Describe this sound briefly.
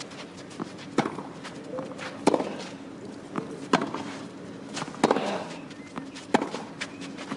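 A long baseline rally on clay.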